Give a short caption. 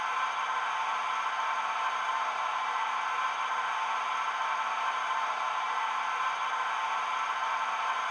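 Model locomotive sound decoder playing a Class 37 diesel engine idling, through a pair of small 20x20x7 mm megabass speakers on a Bachmann OO-gauge Class 37: a steady, unchanging idle.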